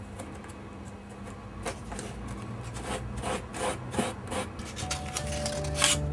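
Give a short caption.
Sandpaper rubbing by hand on a balsa wood wing frame, in back-and-forth strokes.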